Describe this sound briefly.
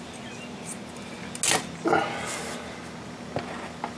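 Rustling and small clicks of cotton T-shirt fabric and cardboard being handled on a wooden workbench.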